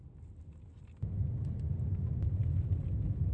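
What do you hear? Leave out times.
Low, steady rumble of a moving car heard from inside the cabin, road and engine noise.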